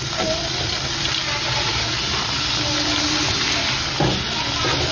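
Steady low rumble, with a metal spatula knocking twice against the kadhai near the end as the barfi mixture is stirred.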